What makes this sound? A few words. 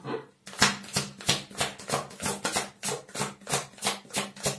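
playing cards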